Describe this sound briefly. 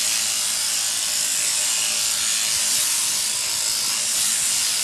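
Mechanical sheep-shearing handpiece on a jointed drive arm, running as its comb and cutter clip through a sheep's fleece: a steady, high buzz.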